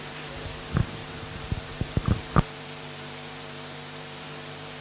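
Steady electrical hum with a handful of short, low thumps about one to two and a half seconds in.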